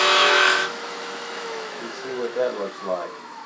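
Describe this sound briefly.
Wood lathe running with a gouge cutting the spinning off-axis workpiece.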